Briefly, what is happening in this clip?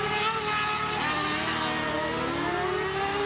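Race buggy engine revving hard around the circuit. Its pitch climbs and drops sharply several times as it changes up through the gears, and it is loudest as a buggy passes close by.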